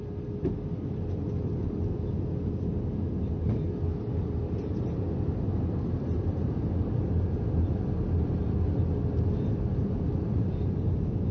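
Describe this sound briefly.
Cabin noise in an Airbus A320-200 on final approach with flaps full and landing gear down: a steady, low rush of airflow and engine sound that grows gradually louder.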